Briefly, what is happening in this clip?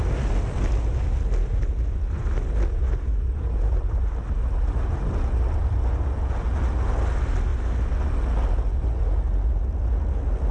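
Wind buffeting the camera microphone of a road bike descending at 45 to 65 km/h: a loud, steady low rumble of rushing air.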